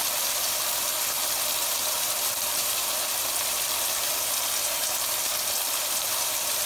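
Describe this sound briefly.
Chopped red onions and curry leaves frying in oil in a steel wok: a steady sizzle with small scattered crackles.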